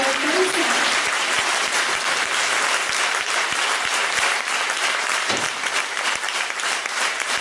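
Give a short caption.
Audience applauding steadily after the final dance.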